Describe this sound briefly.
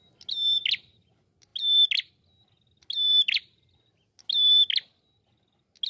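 Red-headed prenjak (prenjak kepala merah) calling.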